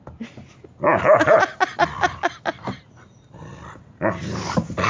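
A large husky-type dog growling and grumbling noisily while play-fighting with a wolfdog puppy: a loud run of rough vocalizing about a second in, a lull, then more near the end. It sounds fierce but is play, not aggression.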